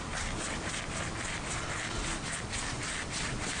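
Hands rolling a piece of soft bread dough back and forth on a plastic-coated tablecloth: a faint, rhythmic swishing rub, about four strokes a second.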